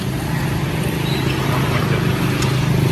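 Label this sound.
engine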